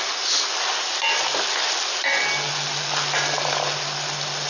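Carrots, broccoli and seafood sizzling in a little sauce in an enamelled pot as a wooden spatula stirs them, with a few short ringing knocks of the spatula against the pot. A low steady hum comes in about halfway through.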